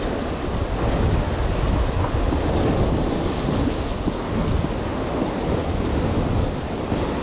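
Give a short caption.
Ocean surf breaking and washing against the foot of a rocky sea cliff, a steady rushing with wind buffeting the microphone.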